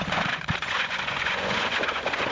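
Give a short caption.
Dry concrete mix pouring out of a paper sack into a plastic 5-gallon bucket.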